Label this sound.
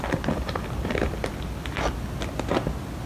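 card pack wrapper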